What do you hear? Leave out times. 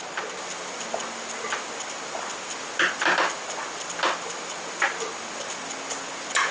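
A man gulping down beer from a glass, his swallows heard as faint, irregularly spaced clicks.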